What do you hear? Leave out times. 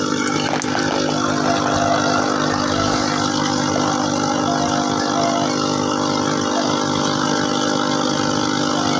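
Aquarium air pump humming steadily, with the faint fizz of air bubbling from the airstone.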